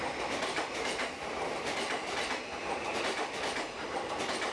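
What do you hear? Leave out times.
Yamanote Line E235-series electric commuter train running past on the adjacent track, its wheels clacking over the rail joints in a long run of clicks.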